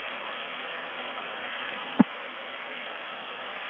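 Steady static hiss on the Soyuz space-to-ground radio loop between transmissions, with a single short click about two seconds in.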